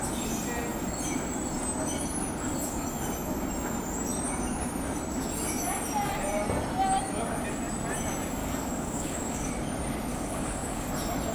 Laguna de Términos, Lomas de la Trinidad, León, Gto., Mexico - In front of the Tortilleria Sagrado Corazon de Jesus in Lomas de la Trinidad.
I made this recording on October 11th, 2021, at 14:22 p.m.
I used a Tascam DR-05X with its built-in microphones and a Tascam WS-11 windshield.
Original Recording:
Type: Stereo
Frente a la Tortillería Sagrado Corazón de Jesús en Lomas de la Trinidad.
Esta grabación la hice el 11 de octubre de 2021 a las 14:22 horas.
Usé un Tascam DR-05X con sus micrófonos incorporados y un parabrisas Tascam WS-11.
Guanajuato, México, 11 October 2021